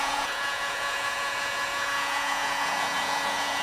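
Heat gun blowing steadily, a constant rush of hot air with a faint motor whine. It is heating the sealant along a headlight's lens seam to soften it so the lens can be pried off.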